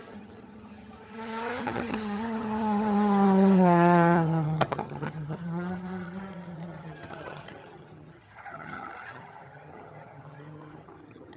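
Rally car engine accelerating hard, its note climbing to its loudest about three and a half seconds in. It is cut by a few sharp cracks as the driver lifts and the revs drop away, then rises again near the end.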